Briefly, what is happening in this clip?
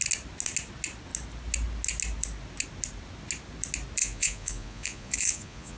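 Opened 12-volt Schrack T7NS5h1 PCB relay snapping its armature and contacts in and out as its coil is switched on and off from a battery, in a rapid irregular series of sharp clicks. The clicking shows that this relay's coil and switch work.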